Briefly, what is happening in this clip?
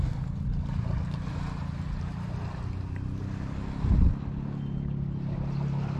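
A steady low engine drone under a rushing outdoor noise.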